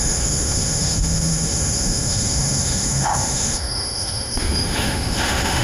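Steady high-pitched drone of insects calling together in the vegetation, with a low rumble beneath.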